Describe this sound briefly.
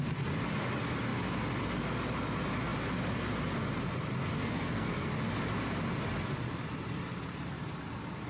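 1985 Toyota pickup's four-cylinder engine idling on its own shortly after a cold start, a little low, which the owner reckons at around 600 rpm.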